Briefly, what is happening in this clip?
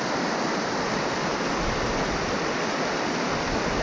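Steady rush of river current, an even hiss of flowing water with no breaks.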